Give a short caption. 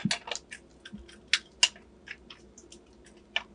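Hard plastic parts of a pan balance clicking and knocking together as they are handled and fitted.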